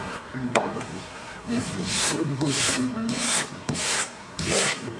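Small metal block plane shaving along the edge of a wood veneer patch, four rasping strokes about two-thirds of a second apart, trimming the new veneer flush with the panel edge.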